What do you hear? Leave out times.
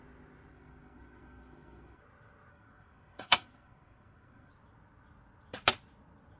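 Slavia 618 spring-piston air rifle firing five single shots, each a sharp crack with a small click just before it, its piston resealed with hot glue in place of a burnt leather seal.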